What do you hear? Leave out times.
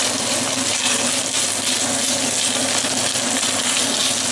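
Minced meat sizzling in a frying pan, stirred with a wooden spoon.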